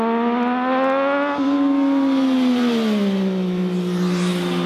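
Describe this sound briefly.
Sport-bike engines revving through a series of tight corners. The pitch climbs as the bikes accelerate and falls away as they ease off, over several passes, with the sound dipping briefly between them.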